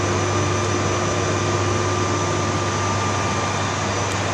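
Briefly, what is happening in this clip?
Steady machine hum and whir with a low drone and a faint constant whine, unchanging throughout.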